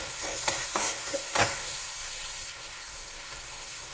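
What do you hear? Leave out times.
Steel ladle stirring and scraping finely chopped onion, ginger and garlic frying in mustard oil in a pan, over a steady sizzle of frying.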